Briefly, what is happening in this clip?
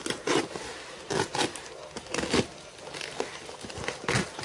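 Clear plastic wrap on a cardboard parcel crinkling and tearing as hands work it open, in irregular crackles and rustles.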